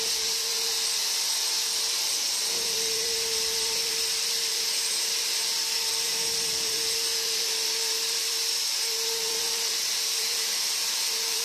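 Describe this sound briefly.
Handheld electric fogger's motor running with a steady whine and a strong hiss as it sprays insecticide against bed bugs.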